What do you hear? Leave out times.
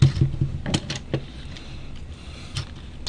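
Clicks, taps and scrapes of small plastic and metal parts as a Trackmaster toy train's motor and gearbox unit is handled and fitted back together.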